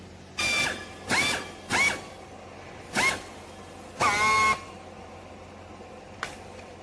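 Handheld powered strapping tool tensioning a green plastic strap around a compressed cloth bale: five short bursts of a whine that rises quickly in pitch and then holds, with a sharp click near the end.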